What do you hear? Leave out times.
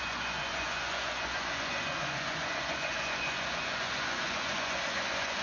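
O gauge three-rail model trains running around the layout: a steady whirring and rumble of locomotive motors and wheels on the track.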